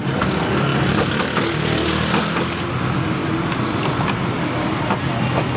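Steady roadside traffic noise with a low hum running under it, and scattered light knocks and clicks as a plastic jar is worked against a steel tray.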